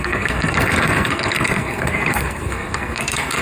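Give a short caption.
Peas and diced carrots pouring from a plastic bag into a pan of pasta: a faint, irregular patter of small clicks and taps.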